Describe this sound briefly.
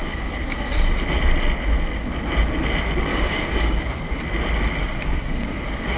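Steady wind rumble on the microphone of a camera mounted on an open bass boat on the water, with an occasional faint click or knock.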